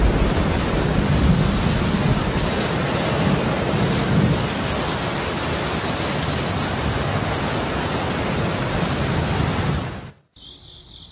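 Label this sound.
thunderstorm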